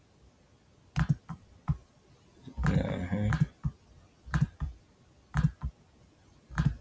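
Computer mouse clicking: about eight separate sharp clicks, spaced irregularly. About two and a half seconds in there is a louder noise lasting most of a second.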